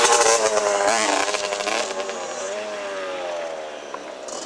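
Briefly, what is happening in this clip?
80cc two-stroke motocross bikes revving around a dirt track, engine pitch rising and falling as they accelerate and back off.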